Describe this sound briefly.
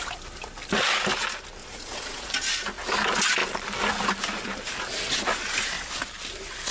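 Shovel digging and scraping into gravelly soil, with dirt and stones tipped into plastic buckets: irregular scrapes and knocks.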